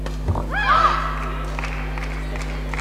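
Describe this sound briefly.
Indoor sports-hall background: a steady low hum with distant voices and scattered light clicks and taps.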